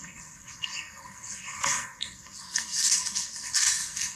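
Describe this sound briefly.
Soft rustling in dry leaf litter in short bursts.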